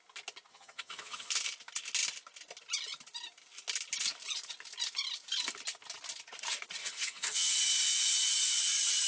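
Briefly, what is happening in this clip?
Irregular light scraping and clicking.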